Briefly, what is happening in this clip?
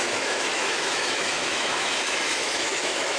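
Container freight train's wagons rolling past on the rails, a steady noise of wheels on track.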